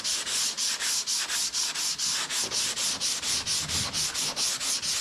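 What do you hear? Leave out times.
Hand block-sanding of cured fiber body filler on a car body panel with 80-grit paper on a sanding block.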